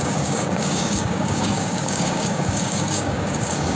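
Hand mixing a mashed mixture with chopped onion on a steel plate: soft, irregular pattering, with faint taps of fingers against the plate.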